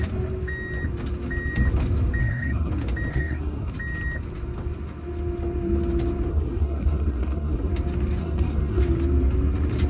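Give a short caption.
Prinoth Bison snowcat's diesel engine running under load as the front blade pushes snow, heard from inside the cab.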